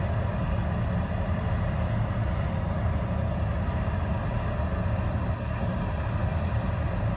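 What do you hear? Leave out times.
The Boeing 929 Jetfoil's twin Allison 501-KF gas turbines running steadily: a loud, unchanging rumble with a thin, high whine over it.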